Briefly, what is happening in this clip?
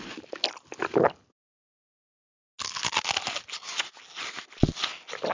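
Crisp eating crunches: a short run of crunching.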